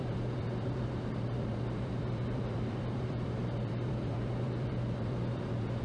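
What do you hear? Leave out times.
Strong blizzard wind blowing across the microphone, a steady rushing noise with a constant low hum underneath.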